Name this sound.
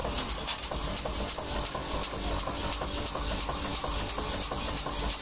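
hammer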